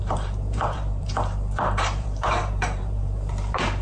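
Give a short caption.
Kitchen knife chopping tomato on a plastic cutting board.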